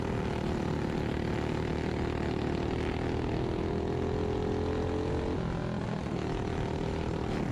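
Flat kart's small engine running hard at high revs under racing load, the note climbing slightly, then easing off briefly about five and a half seconds in and picking up again.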